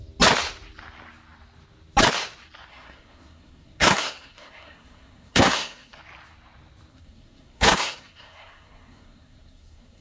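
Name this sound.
pistol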